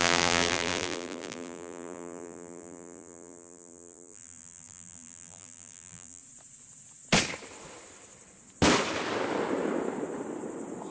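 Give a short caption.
Three 30 mm firework shell tubes (Bombenrohre) fired one after another: each a sharp launch bang.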